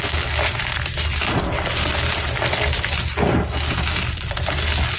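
Hands squeezing and crumbling yellow-dyed gym chalk reforms: a steady soft crunching and crackling as the packed powder clumps break apart, with a louder crunch about three and a half seconds in.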